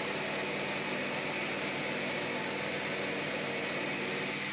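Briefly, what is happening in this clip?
Metal lathe running steadily: motor and headstock drive giving a constant hum with a higher whine.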